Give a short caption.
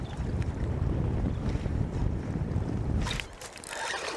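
Water sloshing and lapping close by.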